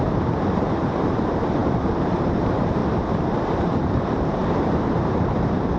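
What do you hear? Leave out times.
Paramotor engine and propeller running steadily in flight, mixed with wind rushing over the microphone. The sound holds a constant level, with no change in throttle.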